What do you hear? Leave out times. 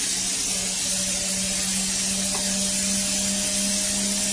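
Red bell pepper strips sizzling in oil in a frying pan as they are stirred with a spatula: a steady frying hiss. A steady low hum runs underneath.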